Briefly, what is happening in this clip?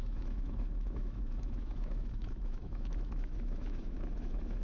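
Wind buffeting the camera's microphone while mountain biking on a gravel track, a loud steady rumble with scattered rattles and knocks from the bike over the stones.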